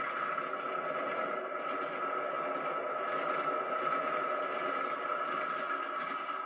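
Diesel-hauled Pullman train, headed by a Brush Type 4 locomotive, running across a viaduct: a steady high-pitched whine over the rumble of the train, dying away near the end.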